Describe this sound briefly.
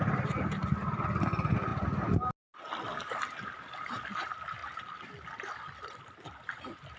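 A small fishing boat's engine running steadily, a low rumble with a thin steady whine.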